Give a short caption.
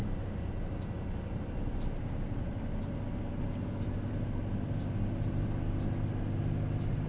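Volvo FH 460 truck's six-cylinder diesel and drivetrain heard from inside the cab as a steady low drone while the loaded truck coasts down a steep grade.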